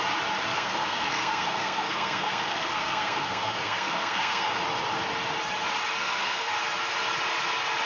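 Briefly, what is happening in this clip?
MKS1200 automatic horizontal band sawmill running and sawing through logs: a steady rasping hiss of the band blade in the wood over a steady machine hum.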